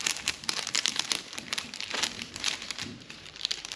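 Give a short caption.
Clear plastic sleeve and sticker sheets crinkling as they are handled, a dense run of small crackles that starts with a sharp click.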